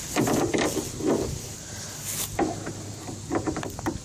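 Scattered knocks, clicks and rattles as a bungee cord is hooked through the back of a lawn chair in a lawn mower trailer, mixed with handling noise on the phone's microphone.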